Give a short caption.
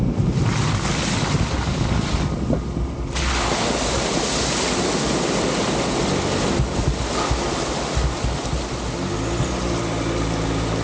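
A 4WD ute's engine running steadily as it drives along a dirt track, heard from a camera mounted outside the vehicle.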